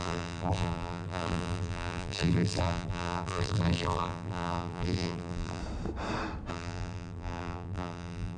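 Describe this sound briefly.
A person's breathing, with repeated gasps and short voiced sounds at irregular intervals.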